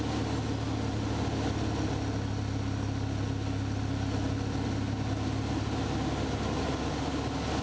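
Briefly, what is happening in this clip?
Light aircraft's piston engine and propeller running steadily through the takeoff and climb, heard from inside the cockpit.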